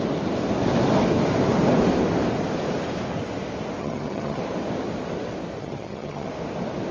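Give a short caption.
Atlantic surf breaking against rocky ledges and washing back through the rocks, rising and falling.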